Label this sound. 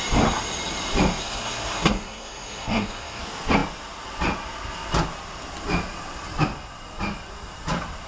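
steam locomotive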